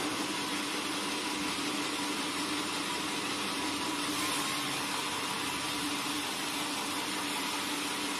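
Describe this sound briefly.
Band sawmill running, its band blade sawing lengthwise through a large timber: a steady machine hum under the constant hiss of the cut.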